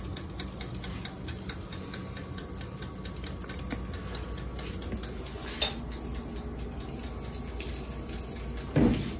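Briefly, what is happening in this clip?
Turkey meatballs frying in a pan: a faint, steady crackle of many small pops.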